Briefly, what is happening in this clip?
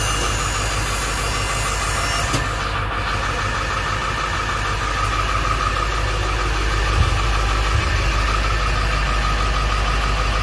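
Ford F450 dump truck's engine idling steadily.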